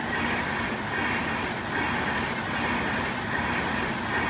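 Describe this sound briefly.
Indian Railways passenger trains passing at speed: the rushing rattle of coaches with wheels clicking over rail joints.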